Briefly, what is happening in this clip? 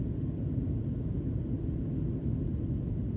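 Steady low rumble inside an airliner cabin: a Boeing 737-900's CFM56 turbofans and rushing airflow on final approach with flaps extended. The noise holds even throughout, with no touchdown thump.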